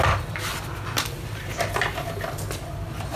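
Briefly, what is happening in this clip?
Handling noise of a plastic power-tool battery charger being picked up off cardboard.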